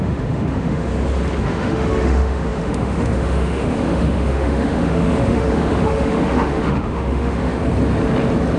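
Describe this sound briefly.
Tour boat's engine running steadily under wind on the microphone and water rushing past the hull.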